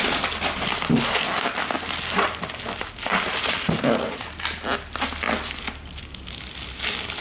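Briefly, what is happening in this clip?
Plastic mailer bag and bubble wrap being handled and pulled open by hand, crinkling and crackling irregularly.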